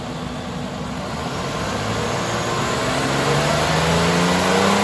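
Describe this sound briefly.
2016 Nissan Pathfinder's 3.5-litre V6 running, a low-mileage engine that runs nice and strong.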